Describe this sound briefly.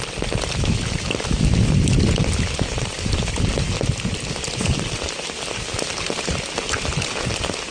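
Rain falling on a wet asphalt path and its puddles: a steady patter of many small drops. A low rumble swells and fades several times under the patter.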